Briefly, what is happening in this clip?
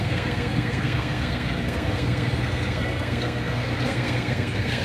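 A steady low mechanical hum under an even hiss of moving water, with no clear change throughout.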